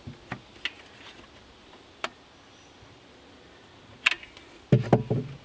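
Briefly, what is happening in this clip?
Caulking gun being handled and squeezed while laying construction adhesive into a plywood corner: scattered sharp clicks and light knocks.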